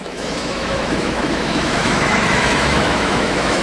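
Steady outdoor ambient noise, an even rushing sound with no distinct events, fading up over the first second.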